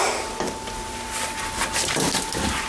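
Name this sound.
vacuum press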